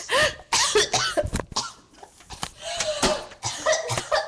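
A girl coughing in a fit of many short, harsh bursts, some of them voiced.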